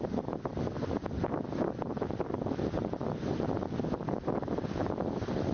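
Wind buffeting the microphone: a steady, rough rushing noise full of short crackles.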